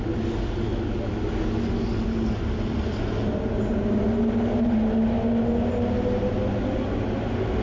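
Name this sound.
car engine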